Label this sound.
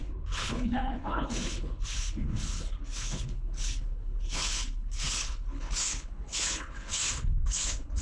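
rubbing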